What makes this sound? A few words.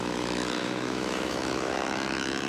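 motorcycle traffic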